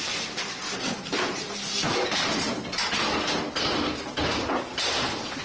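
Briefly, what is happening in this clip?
Demolition of an old interior wall by hand: wooden lath and plaster being torn out, giving a run of sudden knocks, cracks and scrapes.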